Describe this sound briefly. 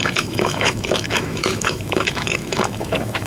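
Close-miked eating sounds: a piece of fried egg bitten and chewed. A steady run of short wet mouth clicks and smacks.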